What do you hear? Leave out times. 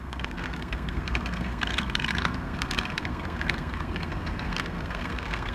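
OO gauge model train running on the layout track.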